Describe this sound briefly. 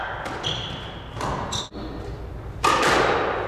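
Squash rally.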